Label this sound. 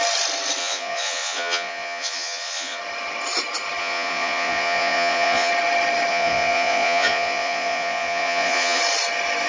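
wood lathe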